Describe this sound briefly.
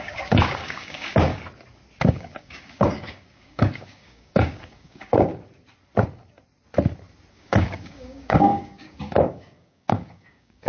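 Wooden pestle pounding boiled cocoyam into achu paste in a wooden mortar.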